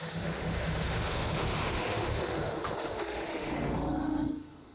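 A motor vehicle passing on the road close by: it builds up, stays loud for about four seconds, then falls away quickly near the end.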